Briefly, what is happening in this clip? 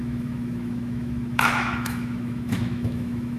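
A baseball smacking into leather and netting during catcher throwing drills: a few sharp smacks.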